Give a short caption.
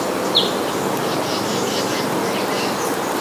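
Flies buzzing with a low, slowly drifting hum.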